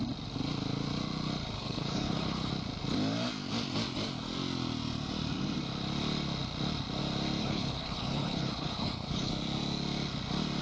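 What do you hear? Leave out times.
Honda CRF250X four-stroke single-cylinder enduro engine running steadily under way.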